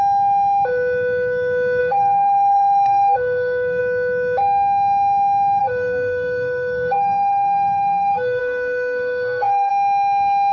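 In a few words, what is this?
level crossing alarm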